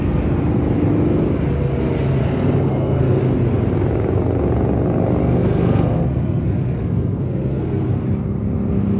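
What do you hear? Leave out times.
A column of motorcycles riding past one after another, their engines running loud, rising and falling in pitch as each goes by.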